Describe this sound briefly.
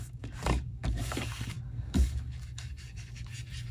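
Foam ink-blending tool rubbing Distress Oxide ink onto the edges of cardstock: soft, scratchy rubbing strokes, broken by a few light knocks and clicks.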